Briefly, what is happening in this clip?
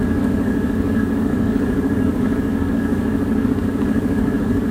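Steady low hum with a faint high-pitched whine running over it, unchanging throughout: background machine or electrical noise picked up by the recording microphone.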